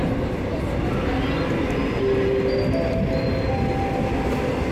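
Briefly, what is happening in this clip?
Seoul Metro Line 9 subway train running in a tunnel, heard from inside the car: a steady rumble of wheels and running gear.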